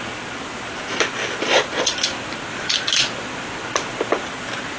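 Scattered short clicks and crinkles of a small electrical item's packaging being handled and opened by hand, the sharpest a little past three seconds in.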